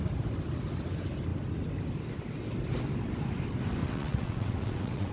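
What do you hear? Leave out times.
Steady low outdoor rumble.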